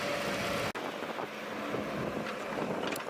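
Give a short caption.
Caterpillar tracked excavator's diesel engine working under load, with hydraulics, as it swings and dumps bucketloads of dirt into a small dump truck whose diesel engine is running alongside.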